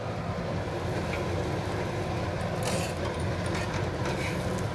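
Steady low rumble of kitchen background noise, starting a moment in, with a few faint clicks about three seconds in.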